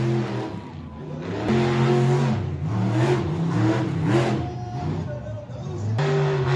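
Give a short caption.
Engine of a big-tyred off-road mega truck revving hard over and over, its pitch surging up and dropping back in quick succession, with a few held steady stretches.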